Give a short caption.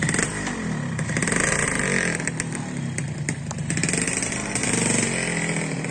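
Yamaha RX-King motorcycle's two-stroke single-cylinder engine running and being revved up and down as the bike moves off.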